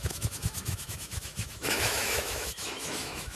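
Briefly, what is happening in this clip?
A hand rubbing and scratching a wolf's thick fur close to the microphone: a long run of quick, short rustling strokes.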